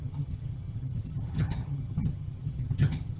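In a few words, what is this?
computer mouse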